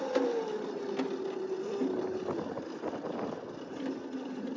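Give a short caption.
Electric drive motor of a 72-volt Crazy Cart whining as it runs, with tyre noise on concrete.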